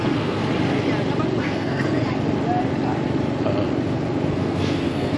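Motorbike riding through city traffic: a steady run of engine, road and wind noise, with other scooters passing close by.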